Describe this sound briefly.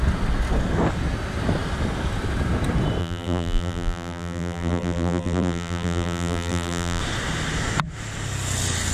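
Wind rushing over the microphone of a moving bicycle, with road traffic noise underneath; the noise runs on steadily.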